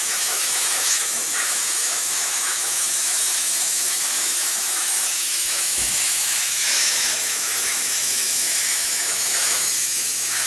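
Steady hiss of water spraying from a hose wand onto a car, with a faint low hum underneath from about halfway through.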